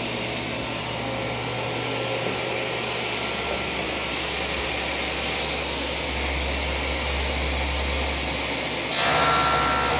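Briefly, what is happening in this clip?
Table saw running with a steady whine.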